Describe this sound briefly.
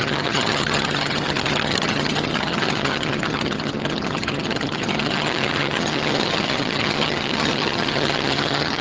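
Piper L-4 Cub's four-cylinder Continental engine and propeller running steadily at cruise, heard from inside the cockpit with air rushing past the open window.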